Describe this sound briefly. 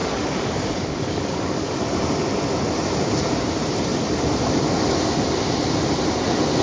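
Ocean surf.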